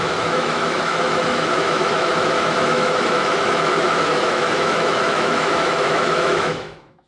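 Nutribullet Pro 900 blender motor running steadily at full speed, blending a fruit smoothie with added ice and water. It is switched off about six and a half seconds in and stops quickly.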